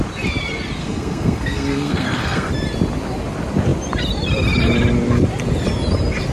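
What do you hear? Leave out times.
Gulls and ducks calling.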